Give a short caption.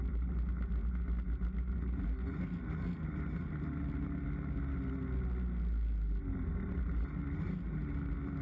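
Polaris snowmobile engine, loud and close, revving up and down over and over as it is ridden, with a few brief drops in throttle.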